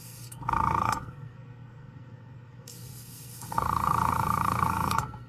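Compressed air hissing out of an airbrush fed by a budget airbrush compressor, in on-off bursts as the trigger is pressed and let go: a short burst about half a second in and a longer one of about a second and a half near the end. Each burst carries a strong whistling tone over a low hum.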